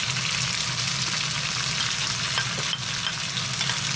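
Ground meat, sliced onions and diced tomato sizzling steadily in a hot frying pan, with a few light taps as a wooden spatula scrapes the tomato off a plate into the pan.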